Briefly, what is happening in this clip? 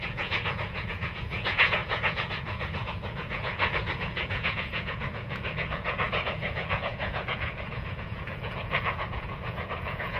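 Narrow-gauge K-36 2-8-2 steam locomotive working hard with a freight train: rapid exhaust beats from the stack, mixed with the clank and rattle of the freight cars rolling past.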